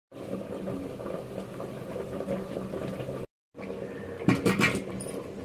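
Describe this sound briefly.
A metal ladle stirs thick sambar in an aluminium pot.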